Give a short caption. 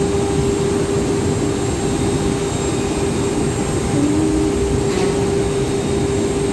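Steady, loud din of heavy industrial machinery running, with a low rumble under a humming tone that keeps breaking off and coming back.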